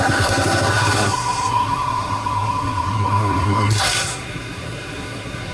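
A TV show's opening title sound playing from a TV. A sustained chord over a low hum gives way to a single steady beep-like tone for about three seconds, which is cut off about four seconds in by a short sharp crack as the on-screen title cracks.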